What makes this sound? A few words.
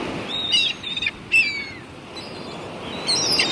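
ocean waves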